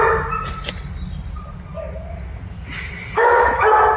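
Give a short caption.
A dog barking.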